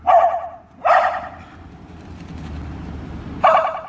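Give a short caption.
Red kelpie-type dog barking.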